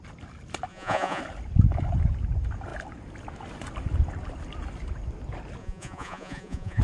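A hooked black rohu thrashing and splashing at the water's surface as it is played in and lifted out, with a burst of splashing about a second in and several dull low thumps.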